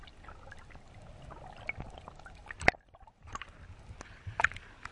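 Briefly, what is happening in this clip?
Water sloshing and gurgling around a camera held underwater, heard muffled.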